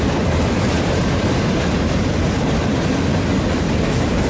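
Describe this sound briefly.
Freight cars of a passing freight train rolling by close at hand: a steady rumble of steel wheels on rail with clickety-clack over the rail joints.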